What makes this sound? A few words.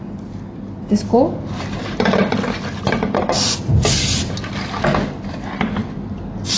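cooking spray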